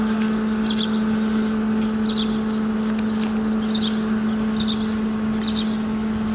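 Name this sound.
electric locomotive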